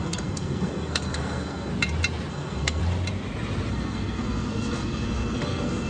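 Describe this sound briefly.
Workshop noise.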